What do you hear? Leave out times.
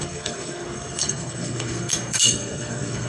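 Scattered sharp clicks and clacks from the parts of a Glock 35 airsoft pistol being handled and fitted, about five in all.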